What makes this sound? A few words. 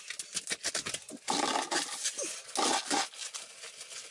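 jackhammer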